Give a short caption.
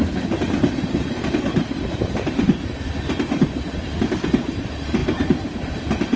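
Empty coal hopper cars of a freight train rolling steadily past at close range, their steel wheels clattering over the rail joints in a continuous stream of clanks.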